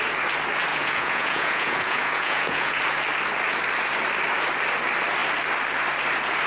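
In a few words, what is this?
audience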